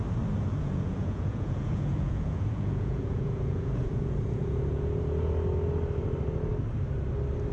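Yamaha automatic scooter riding at low speed in city traffic: its engine runs steadily under road and traffic noise, and a steady higher hum joins about two and a half seconds in.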